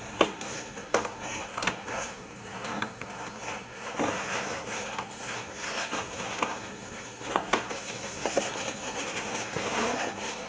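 Sheet of cardboard being cut and handled on a concrete floor: irregular scraping and rustling, with a few sharp knocks, once about half a second in, again just after, and once near the end.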